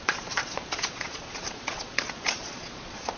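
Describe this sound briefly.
A deck of tarot cards shuffled by hand, faint and irregular soft clicks as the cards slide and tap against each other.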